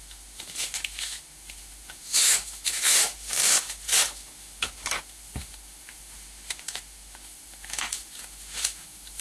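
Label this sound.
packing tape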